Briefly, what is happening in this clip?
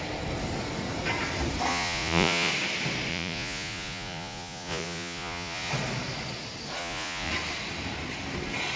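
CHG-25×3200 guillotine shear line with automatic feeding and stacking, running: a steady metallic clatter and rumble of the rollers and machinery.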